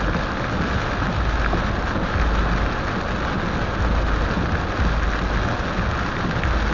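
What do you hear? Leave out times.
Heavy rain falling on a moving car's roof and windshield, a steady hiss over a low rumble of road and tyre noise on the wet highway, heard from inside the car.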